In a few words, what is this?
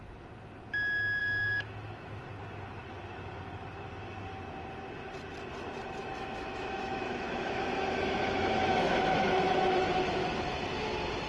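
freight train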